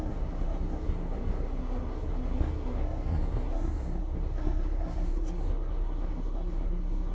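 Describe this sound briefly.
Steady low rumble of engine and tyre noise heard from inside a car driving at moderate road speed.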